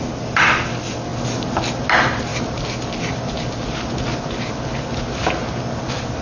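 Chef's knife mincing raw beef on a wooden cutting board: faint quick chopping taps, with two louder knocks of the blade on the board about a half and two seconds in, and a smaller one near the end.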